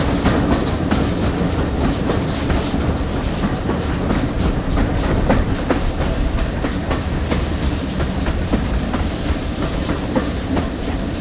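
GWR Collett Goods 0-6-0 steam locomotive running along the line, heard from the side of the engine: a steady rumble with many quick clicks of the wheels over the rail joints.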